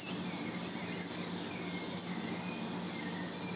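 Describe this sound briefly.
Outdoor ambience of small birds chirping: many short, high calls in irregular clusters, over a steady low hum.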